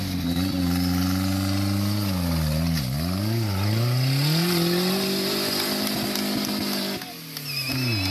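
Custom-built tube-frame 4x4 buggy's engine revving hard under load as it claws up a steep dirt bank. The pitch dips twice, then climbs and holds high, and the engine falls off about three-quarters of the way through before one short rev near the end.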